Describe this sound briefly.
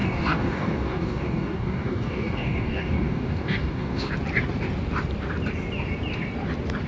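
Puppies playing together, giving scattered short yips.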